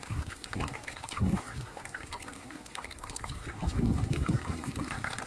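Water gurgling and lapping against the hull of a small boat moving over open water, in a patter of small splashes. Wind buffets the microphone in short low rumbles, longest about two-thirds of the way in.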